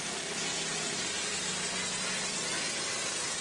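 Hose-fed spray gun hissing steadily as it sprays a drywall wall, with a steady motor hum underneath.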